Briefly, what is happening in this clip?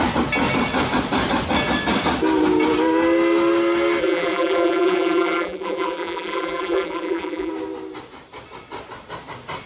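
Dollywood Express steam locomotive working hard, its exhaust chuffing in a fast, even beat.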